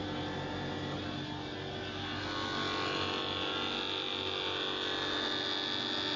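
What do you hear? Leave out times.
Tacchella 1623U cylindrical grinder running: a steady machine hum with several held tones from its motors.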